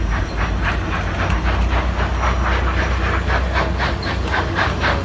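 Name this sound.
steam train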